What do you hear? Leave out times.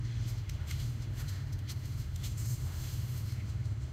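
Outdoor forest ambience: a steady low hum.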